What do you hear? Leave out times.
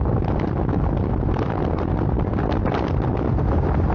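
Wind buffeting the microphone of a roof-mounted camera on a moving car, over the car's steady road and traffic noise, with scattered short crackles.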